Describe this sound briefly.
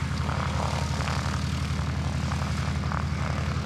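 P-51D Mustang's Packard Merlin V-12 engine and propeller running steadily in flight.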